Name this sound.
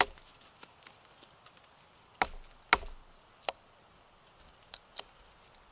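wood carving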